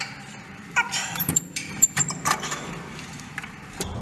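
Metal clinks and knocks of climbing hardware on a steel ladder with a fall-arrest rail: harness carabiners and lanyard rattling against the rungs and rail. A handful of sharp knocks and jingling clinks come about a second in and through the middle.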